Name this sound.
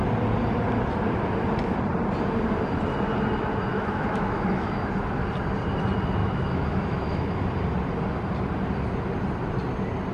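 subway train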